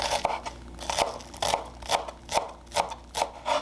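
Chef's knife chopping spring onion on a wooden cutting board, at about two cuts a second. Each cut ends in a short knock of the blade against the board. The chopping stops near the end.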